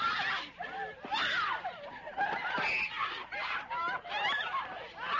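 Several voices laughing and calling out over one another, with some high-pitched cries.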